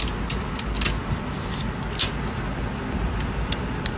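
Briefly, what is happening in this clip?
Light, sharp clicks and taps of small repair tools and parts being handled on an iPhone X: a few single ticks.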